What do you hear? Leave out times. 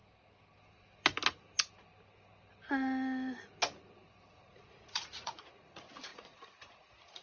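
Scattered light clicks and knocks of a whitewashed wooden miniature staircase being handled and bent on a cutting mat as a section is worked loose to break off.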